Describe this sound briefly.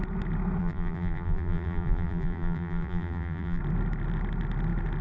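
Harley-Davidson V-twin motorcycle engine running steadily at cruising speed on an open road, loud and even throughout.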